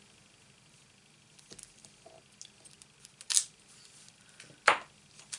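Clear acrylic stamp block handled on a craft desk: a few faint clicks, then two sharp clacks about three and a half and five seconds in, the second louder, as the block is taken off the freshly stamped card and put down.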